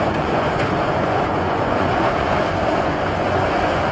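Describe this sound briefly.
Mud-and-water eruption jetting up out of the ground, making a loud, steady rushing hiss that does not let up.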